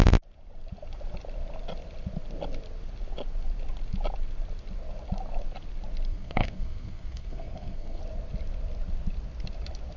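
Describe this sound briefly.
Muffled underwater sound through a camera's waterproof housing: a steady low water rumble and gurgling with scattered faint clicks.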